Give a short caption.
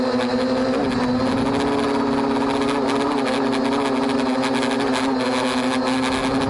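Quadcopter drone's electric motors and propellers, heard from a camera mounted on the drone.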